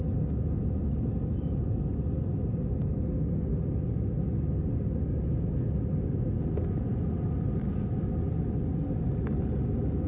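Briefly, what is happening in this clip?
Steady jet airliner cabin noise, heard inside the cabin from a window seat: a loud, even rumble of the engines and the airflow, with faint whining tones above it.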